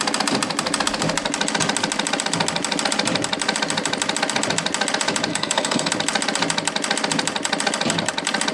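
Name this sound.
sewing machine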